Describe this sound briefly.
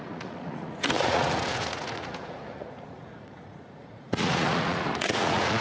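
Display fireworks shells bursting overhead.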